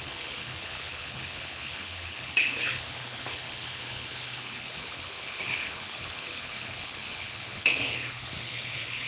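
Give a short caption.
Potato fries and slices deep-frying in hot oil in a wide steel wok-style pan: a steady, high bubbling sizzle. A few sharp clinks come from a slotted metal spoon stirring them.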